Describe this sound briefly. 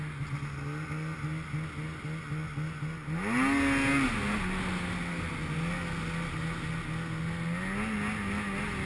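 Snowmobile engine running under throttle through deep snow, holding a steady drone and revving up sharply again and again.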